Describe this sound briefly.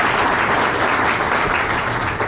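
Audience applauding.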